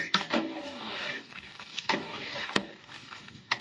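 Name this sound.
cooking pot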